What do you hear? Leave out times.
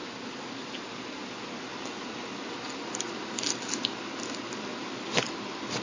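A person chewing a snack cake close to the microphone.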